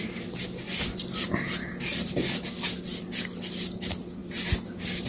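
Black Sharpie permanent marker drawing on a paper sketch pad: a run of short, quick felt-tip strokes across the paper.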